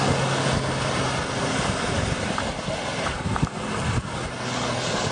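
Steady rushing noise of water running down the waterslide, with wind on the microphone and a low steady hum underneath.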